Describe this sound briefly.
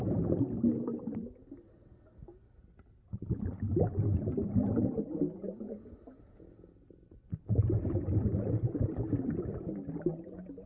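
A snorkeler's breathing through a snorkel, heard muffled underwater.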